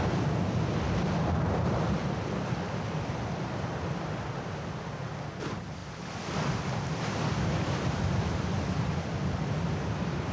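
Ocean surf breaking and washing in, with no pitch to it. It swells a second or two in, falls away to its quietest near six seconds, then builds again with the next wave.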